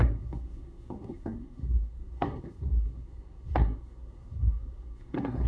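Flour dough for boiled dumplings being kneaded by hand in a metal bowl: irregular dull thumps and knocks, one or two a second, as the dough is pressed and turned against the bowl.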